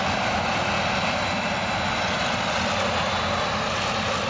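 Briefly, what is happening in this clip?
Claas Jaguar 970 forage harvester with its MAN V8 engine running steadily under load while chopping maize and blowing silage into a trailer, a loud continuous drone of engine, chopper and crop flow with a faint high whine over it. A tractor's engine runs alongside as it pulls the trailer.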